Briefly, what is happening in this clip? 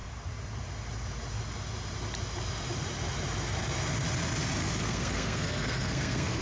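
A Trenitalia Minuetto regional train running by.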